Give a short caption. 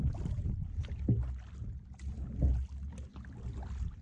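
Kayak paddling: paddle strokes and water splashing against the kayak's hull. Under them is a low, gusty rumble of wind on the kayak-mounted camera's microphone.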